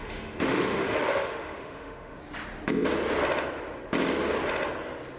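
Three loud blasts, the first about half a second in and the others about two and a quarter and one and a quarter seconds apart. Each one starts sharply and fades out over a second or more.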